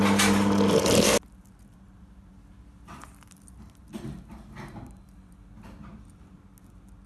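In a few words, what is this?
mixer grinder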